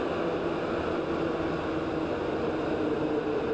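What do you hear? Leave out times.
Rubber-tyred Santiago Metro NS-2004 train running at speed through a tunnel, heard from inside the driver's cab. It makes a steady rumble with a constant drone from the running gear and motors.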